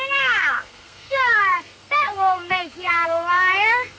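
Children's high-pitched wordless calls: about five drawn-out cries that rise and fall in pitch, one after another.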